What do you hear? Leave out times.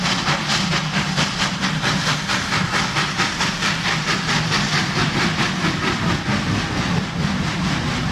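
South African Railways class GEA Garratt steam locomotive working hard uphill with a train of wagons, a fast steady chuff of exhaust beats over the rumble of the train.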